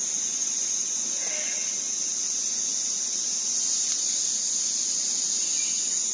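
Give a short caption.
Steady, high-pitched chorus of insects, unbroken throughout, with a couple of faint knocks of handling.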